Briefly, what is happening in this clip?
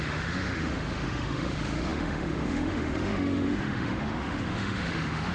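Motocross dirt bike engine revving up and down continuously as it is ridden hard around the track, with wind noise over it.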